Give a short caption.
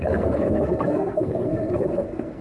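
Scuba diver breathing through a regulator, heard underwater: a steady low underwater rumble.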